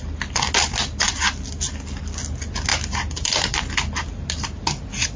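Scissors cutting through the folded brown kraft paper of a paper lunch bag, a series of short, irregular snips.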